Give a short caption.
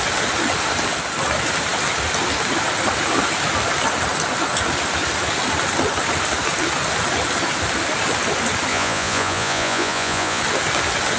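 Heavy rain falling in a steady, unbroken hiss.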